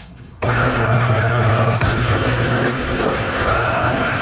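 De'Longhi Magnifica ESAM3300 espresso machine's newly replaced water pump switching on with a click and buzzing steadily for about five seconds as it pumps water through, then stopping. The repaired pump is running and moving water.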